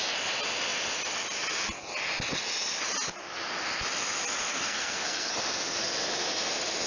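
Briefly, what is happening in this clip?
Plasma cutter cutting through rusted sheet steel.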